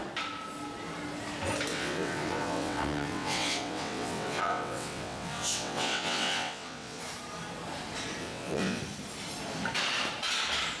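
Gym background with distant voices and several sharp metallic clanks of weights and barbell plates, most of them in the second half.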